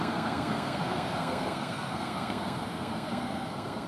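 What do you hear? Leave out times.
Ocean surf breaking and washing up the beach.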